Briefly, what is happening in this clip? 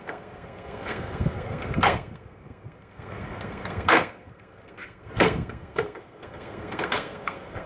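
Steady running noise from a Sharp AH-AP9HHY split air conditioner.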